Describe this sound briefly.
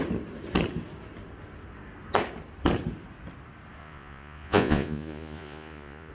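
A 16-shot, 2-inch consumer fireworks cake (Brocade Crown) firing.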